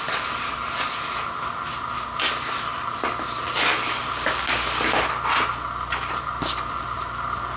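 Paper rustling and scraping as a vinyl LP is handled and slid into a black paper inner sleeve, with several sharp clicks and taps, the loudest about four and a half seconds in.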